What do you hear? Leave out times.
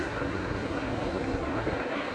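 Twin jet engines of a Boeing 787 Dreamliner running as the airliner taxies, a steady whine over a broad rumble, with tones that slowly fall in pitch.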